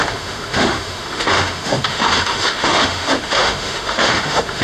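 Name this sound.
footsteps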